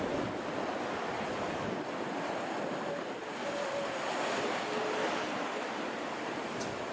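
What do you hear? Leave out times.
Sea waves washing and breaking on the shore, a steady rush of surf, with wind blowing across the microphone.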